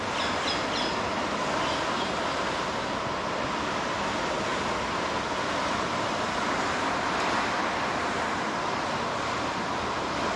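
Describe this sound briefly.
Steady outdoor ambience.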